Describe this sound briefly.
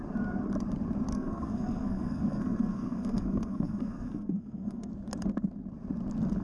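Mountain bike riding fast down a rough gravel and dirt trail, heard from a camera mounted on the bike: a steady low rumble of tyres and wind, with frequent clicks and rattles as the bike goes over stones and bumps.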